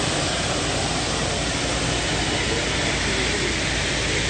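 Heavy diesel machinery of a ready-mix concrete pour running steadily: the boom pump truck and mixer give a constant low engine rumble under a broad hiss.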